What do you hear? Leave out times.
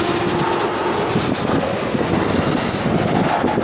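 Freight train boxcars rolling past close by: a steady rumble and rattle of steel wheels on the rails.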